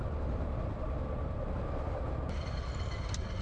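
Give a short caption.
1949 Harley-Davidson Panhead V-twin engine running, a steady low rumble.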